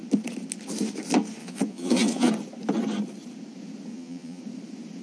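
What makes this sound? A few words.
paper rustling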